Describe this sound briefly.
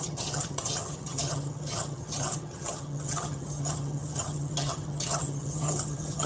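Ceramic Chinese soup spoon stirring powdered sugar and milk into icing in a stainless steel bowl: a steady run of soft scrapes and taps against the metal, with a couple of sharper clinks.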